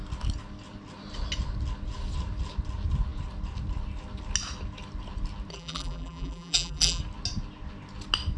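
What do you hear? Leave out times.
A cat meowing a few times, short calls that rise and fall in pitch, over clinks of spoons on plates.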